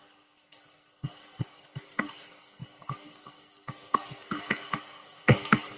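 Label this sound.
stylus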